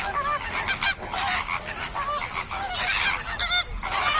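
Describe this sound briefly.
A flock of American flamingos honking, many calls overlapping without a pause.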